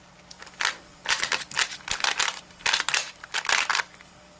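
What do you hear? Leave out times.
A plastic Rubik's 3x3 cube being turned quickly by hand while it is solved.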